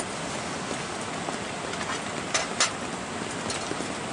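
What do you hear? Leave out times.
Steady rain falling.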